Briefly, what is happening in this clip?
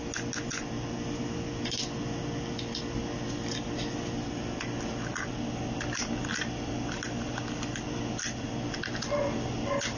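Light plastic clicks and taps from plastic tweezers picking removable teeth out of a hinged plastic toy dentist mouth and setting them down.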